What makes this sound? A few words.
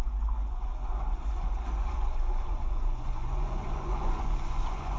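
boat engine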